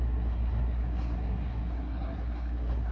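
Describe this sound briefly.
Tokyo Metro 16000-series subway train pulling out of a station and gathering speed, with a steady low rumble of wheels and running gear heard from the driver's cab.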